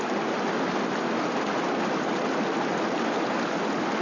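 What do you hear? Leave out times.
Rushing stream water.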